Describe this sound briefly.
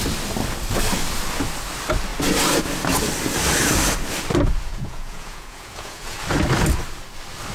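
Irregular rustling, clicks and dull knocks of objects being handled at close range.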